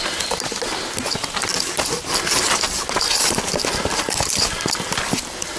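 A hiker's footsteps on a muddy dirt trail scattered with leaves and stones: an uneven run of steps, a few each second.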